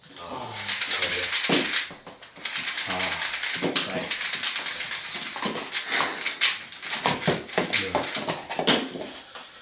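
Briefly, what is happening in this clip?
3x3 speedcubes being turned fast by hand.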